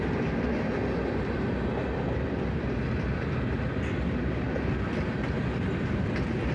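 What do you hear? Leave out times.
Cars of a mixed freight train rolling steadily past, a continuous rumble with wheels clicking over the rail joints.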